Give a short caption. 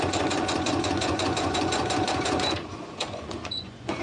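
Brother computerised embroidery-and-sewing machine stitching a seam through quilt scraps.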